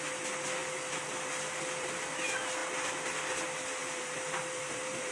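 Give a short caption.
Electric pet-grooming machine running steadily, air rushing through its corrugated hose as the hose end is worked through a cat's coat to pull out loose undercoat, with a steady mid-pitched motor whine.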